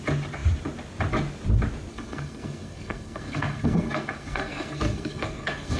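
Plastic toy parts being handled and fitted together during assembly: faint, irregular light clicks and knocks, with a low thud about one and a half seconds in and a quick run of clicks around three and a half seconds in.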